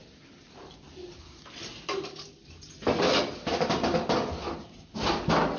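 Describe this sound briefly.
Scrubbing, knocking and scraping at a ceramic bathroom washbasin as a straw-bristle brush is worked at the tap.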